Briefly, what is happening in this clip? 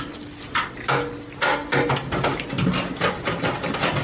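A screwdriver backing out screws from a steel computer case, with irregular clicks, taps and scrapes of metal on metal.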